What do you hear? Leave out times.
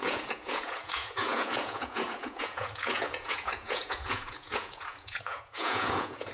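A person eating instant ramen noodles with bean sprouts close to the microphone.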